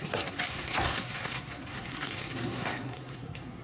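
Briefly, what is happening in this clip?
Plastic inner bag of boxed cake mix crinkling and rustling as it is handled.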